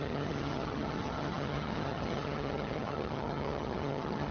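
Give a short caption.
Onboard running noise of a Class 317 electric multiple unit: a steady rumble of wheels on the rails with a few sharp ticks.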